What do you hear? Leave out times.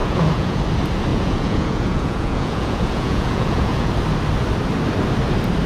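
Whitewater rushing through a narrow rock gorge: a steady, even rush of water.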